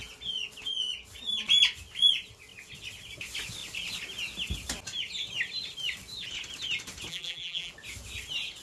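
A large brood of young chicks peeping, many high, short cheeps overlapping without pause. A dull knock sounds about four seconds in.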